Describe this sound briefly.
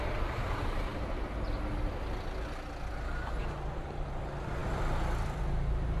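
Road traffic noise heard from a small electric motorbike filtering slowly between queued vehicles: a steady low rumble of idling engines close alongside, including a coach, mixed with wind and road noise.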